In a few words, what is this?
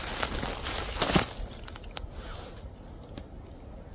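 footsteps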